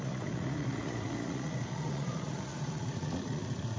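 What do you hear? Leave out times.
A boat's motor running steadily, a constant low hum, as the canoe moves through the flooded forest.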